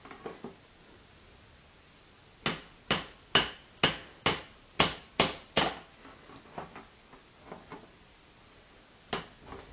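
Brass hammer driving a brass punch against the tab of a fuel-tank sending unit's lock ring, knocking the ring round to seat it: eight sharp, ringing metallic strikes, about two to three a second, then a pause with a few light knocks and one more strike near the end.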